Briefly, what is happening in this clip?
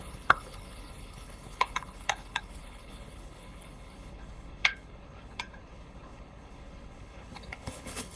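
Serving utensils clinking and tapping against a ceramic dish as food is plated.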